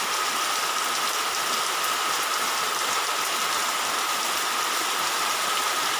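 Heavy typhoon rain pouring steadily onto the ground, with a constant, even hiss of rainfall and runoff.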